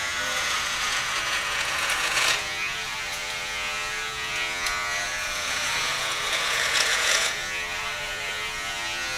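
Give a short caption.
Electric beard trimmer buzzing as it cuts through beard hair on the face and neck. The pitch of the buzz wavers and dips now and then as the head is pressed against the skin.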